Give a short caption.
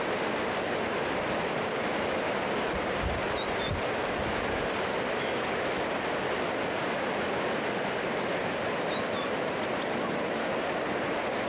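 Shallow river rapids running over a stony bed: a steady rush of water, with a few faint high chirps now and then.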